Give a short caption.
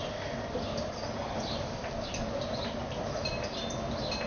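Electric potter's wheel running with a steady hum while wet clay is collared in by hand.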